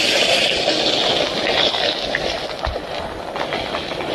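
Heavy rain falling, with water splashing on the street: a steady hiss that eases a little past the middle.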